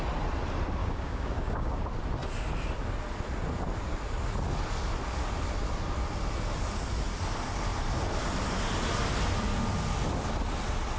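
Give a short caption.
Car driving on wet city streets: steady rushing road noise and wind on the microphone, with a constant low rumble and tyre hiss.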